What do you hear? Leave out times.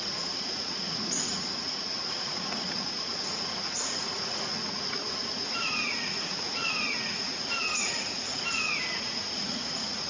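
Steady high-pitched drone of an insect chorus, such as crickets.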